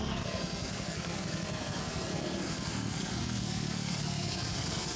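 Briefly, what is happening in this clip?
Honda Cub four-stroke flat-single engine running steadily under way.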